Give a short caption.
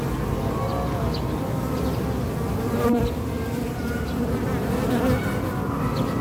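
A colony of western honey bees (Apis mellifera) humming steadily over an open hive box full of frames.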